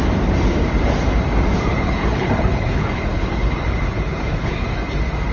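R68 New York City subway train rolling into the station beside the platform and slowing, a steady heavy rumble of wheels on rail that eases slightly as it slows.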